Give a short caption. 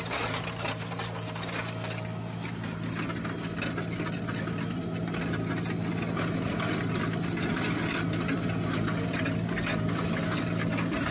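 John Deere 6115M tractor engine running steadily under load while ploughing, with a faint steady whine above the engine note. Scattered clicks and knocks.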